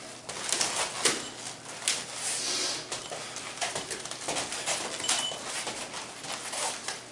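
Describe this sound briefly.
Irregular scuffs, thuds and slaps of light-contact sparring: feet shuffling and stepping on foam mats, with light hand contact between the two fighters.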